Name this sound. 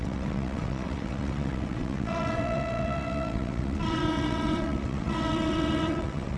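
horn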